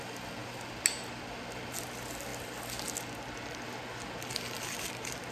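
A metal spoon clicking sharply once against a ceramic bowl about half a second in, then a few softer clicks as filling is scooped, over a faint steady hum.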